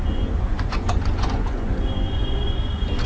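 Keystrokes on a computer keyboard, typing at an irregular pace over a steady low hum.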